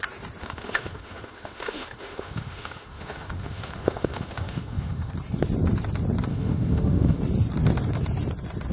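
Vehicle driving on a loose gravel road: a low rumble with wind buffeting the microphone and scattered clicks of stones under the tyres, growing louder in the second half.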